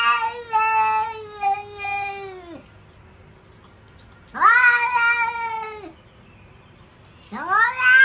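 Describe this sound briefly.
A cat yowling: three long, drawn-out wavering cries.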